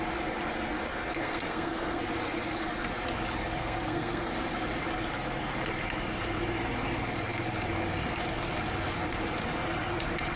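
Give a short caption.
Garden-railway model train running along its track, heard from on board: a steady electric motor hum and gear whine with scattered sharp clicks from the wheels on the rails.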